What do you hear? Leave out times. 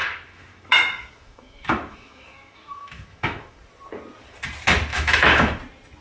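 Chef's knife cutting a peeled onion on a plastic cutting board: a handful of separate, irregular strokes as the blade slices through the onion and knocks on the board.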